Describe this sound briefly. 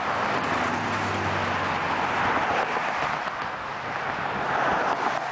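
A steady rushing noise of road traffic.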